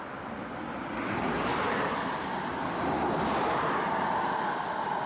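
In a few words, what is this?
vehicle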